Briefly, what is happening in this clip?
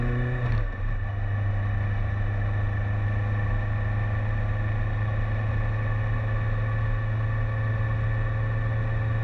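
2012 BMW K1300S HP's inline-four engine under way.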